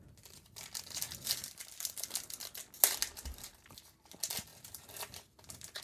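Foil wrapper of a Magic: The Gathering Strixhaven booster pack crinkling and crackling irregularly as it is handled and torn open, sharpest a little over two and a half seconds in.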